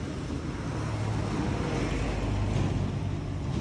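Road traffic rumbling past, swelling to its loudest about two to three seconds in as a vehicle goes by, over an even hiss of oil sizzling in a wok of frying fritters.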